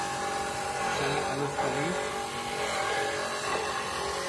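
Electric coconut grater running, its motor giving a steady machine hum like a drill, with the pitch wavering now and then as coconut is pressed against the grating drum.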